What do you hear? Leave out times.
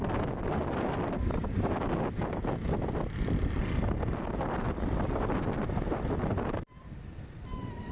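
Wind buffeting the microphone while riding in the open along a road, mixed with vehicle engine and traffic noise.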